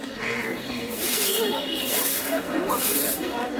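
Bundle broom sweeping packed-earth ground in swishing strokes, about three of them, starting about a second in.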